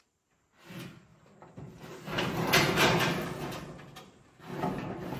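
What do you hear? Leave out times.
A ribbed roofing panel scraping as it is slid across wooden rafters, in two long pushes.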